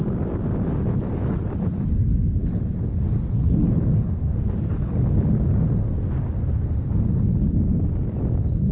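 Wind buffeting the camera microphone as a bicycle speeds downhill, a loud, unsteady low rumble mixed with tyre noise on the asphalt. A brief high squeak about eight and a half seconds in.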